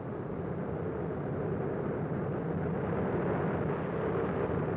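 Steady engine drone of an aircraft, as heard from on board, slowly growing louder.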